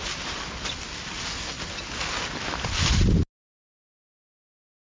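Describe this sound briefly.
Hand-held tree-marking paint gun squirting paint onto a tree trunk in short sprays, amid rustling of dry leaf litter underfoot.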